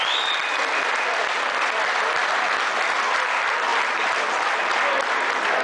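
Crowd applauding steadily, with a few voices over it, starting to fade at the very end.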